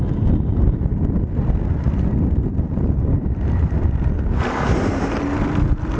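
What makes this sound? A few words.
wind noise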